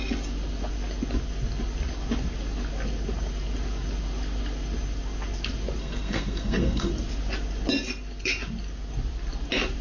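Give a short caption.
A metal fork clinking and scraping against a plate while eating: a few scattered clinks.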